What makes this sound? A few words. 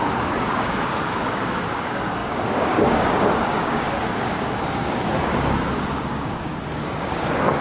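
siren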